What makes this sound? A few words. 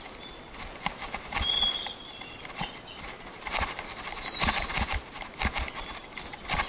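bicycle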